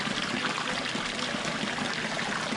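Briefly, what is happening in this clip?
Freshwater spring water flowing steadily over rocks in a shallow channel, a continuous trickling and pouring.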